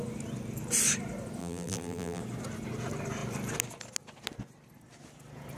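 Dogs moving about close by on concrete: a short breathy snort about half a second in, then a handful of sharp clicks of claws on concrete, over a steady low hum that stops about three and a half seconds in.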